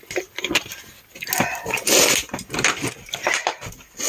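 Drinking water from a plastic bottle, with faint swallowing clicks at first. After about a second and a half comes a second or so of rustling, then several sharp knocks as things are handled.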